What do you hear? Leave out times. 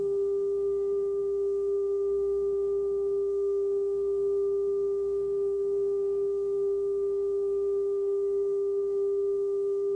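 Television test-pattern tone.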